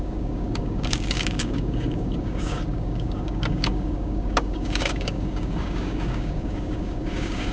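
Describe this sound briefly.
Chewing and mouth sounds from eating a soft ciabatta sandwich, with scattered short clicks and paper rustles, over a steady hum in a parked car's cabin.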